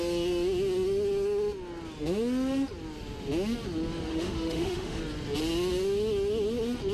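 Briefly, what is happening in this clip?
A 50cc two-stroke youth motocross bike's engine, heard close up from on the bike, running hard at high revs with the pitch wavering as the throttle is worked.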